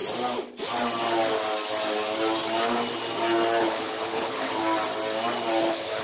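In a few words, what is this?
orbital sander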